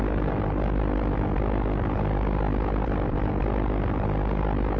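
Propeller aircraft engine running steadily in flight, a continuous drone.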